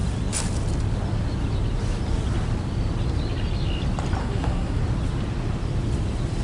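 Outdoor ambience by a pond: a steady low rumble, with one sharp click about half a second in and faint high chirps near the middle.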